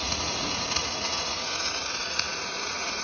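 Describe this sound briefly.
Automatic seam welder's wire-fed MIG arc burning along a tank's longitudinal seam.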